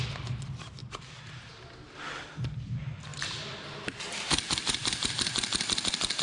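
Gas blowback airsoft rifle (VFC BCM MCMR 11.5) firing a rapid string of shots, its bolt cycling with each one, for about two and a half seconds beginning a little past the middle.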